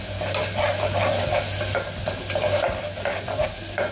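Ground tomato and coconut masala paste frying in hot oil in a pressure cooker, sizzling, while a metal spoon stirs and scrapes it against the pot with frequent short clicks.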